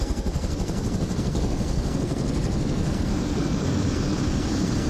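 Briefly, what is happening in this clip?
Helicopter running close by with its rotor turning, loud and steady.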